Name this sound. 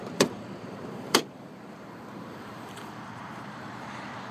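tailgate latch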